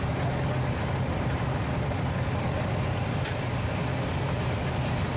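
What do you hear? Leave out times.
Engine running steadily with a low hum.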